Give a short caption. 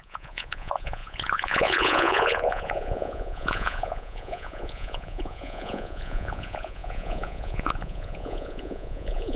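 Seawater sloshing and gurgling against a GoPro's waterproof housing at the surface.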